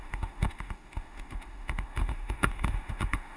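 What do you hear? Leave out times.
Mountain bike rolling along a dirt trail: tyre noise over dirt with frequent rattling clicks and knocks from the bike, over a low rumble that swells and fades.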